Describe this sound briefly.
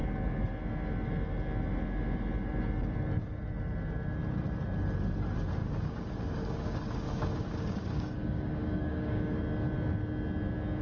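Airbus A319 jet engines at takeoff thrust, heard inside the cabin: a steady whine of several tones over the heavy rumble of the takeoff roll.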